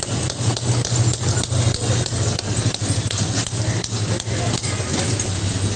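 Sharp repeated taps of a thin metal rod on the hard, woody shell of a wood apple (kodbel), about four a second, cracking the shell open. The tapping stops about four and a half seconds in.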